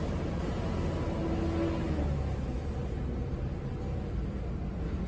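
Volvo B7TL double-decker bus under way, heard from inside the lower deck: a steady low engine and driveline drone with road noise. A whine running over it stops about one and a half seconds in.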